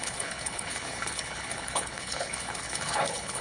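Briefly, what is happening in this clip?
Steady patter of rain, with a few scattered sharp clicks and taps over it.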